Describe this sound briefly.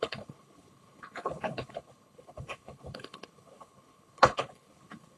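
Keystrokes on a computer keyboard in short, irregular runs with pauses between, as numbers are typed into fields.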